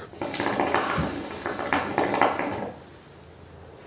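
Hookah being smoked: water bubbling in the base with breath through the hose, a fast irregular crackle that stops about three seconds in.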